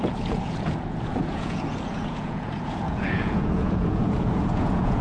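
A small craft under way on open water: wind buffeting the microphone over washing water, with a few light knocks.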